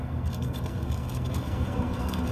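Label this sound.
pouring drink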